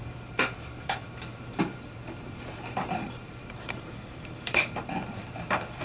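A few light, scattered clicks and taps from kitchen items being handled while turkey is seasoned in foil pans, with one sharp click a little before the end, over a faint steady hum.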